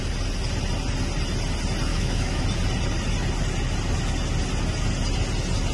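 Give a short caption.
Steady, loud low rumble with an even hiss over it, unbroken and without voices.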